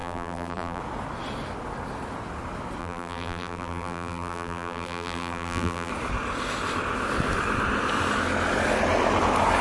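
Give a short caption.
A car approaching along the street.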